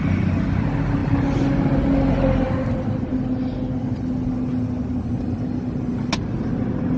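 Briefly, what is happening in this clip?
A motor vehicle's engine running, its pitch drifting slowly up and down.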